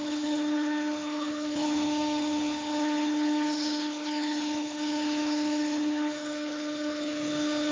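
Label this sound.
CNC router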